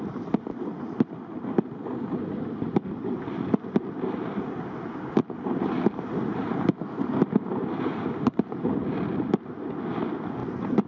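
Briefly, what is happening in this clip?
Aerial fireworks display.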